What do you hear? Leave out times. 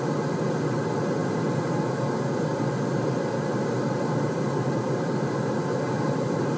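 Steady white-noise track: a constant, deep rushing hiss weighted toward the low end, with no change or break.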